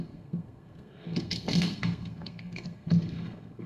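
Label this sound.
electrical devices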